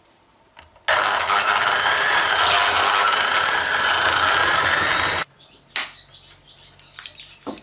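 Handheld electric mixer running in a stainless steel pot, beating lard butter with sugar for shortcrust dough. It switches on about a second in and cuts off about four seconds later. A few light knocks follow as an egg shell is tapped with a knife over a glass cup.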